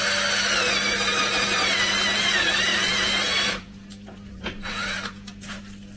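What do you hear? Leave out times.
Electric drill boring a hole into a wooden window frame.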